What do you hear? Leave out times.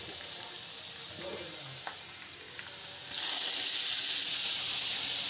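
A steel ladle clacks and scrapes against a kadai as a tempering is stirred in hot oil.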